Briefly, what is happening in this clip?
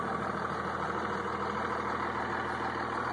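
Dodge Ram 2500's 5.9-litre Cummins inline-six turbo-diesel idling steadily.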